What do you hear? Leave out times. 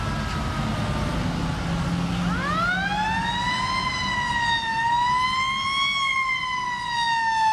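Fire department sirens on responding vehicles.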